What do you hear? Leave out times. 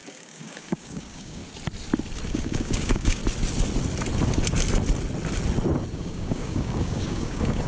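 Wind buffeting the helmet or handlebar camera's microphone over the rumble of mountain bike tyres on a dirt trail, with frequent knocks and rattles from the bike over bumps.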